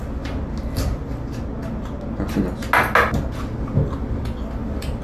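Chopsticks and tableware clinking against dishes at a dining table: scattered light taps, with two louder clatters close together a little past halfway.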